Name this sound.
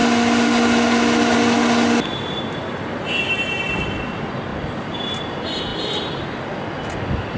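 jet engine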